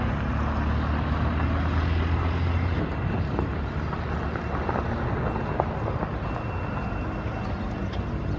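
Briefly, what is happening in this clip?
Airbus A319 jet engines running at taxi power as the airliner rolls along the runway: a steady high whine over a low rumble.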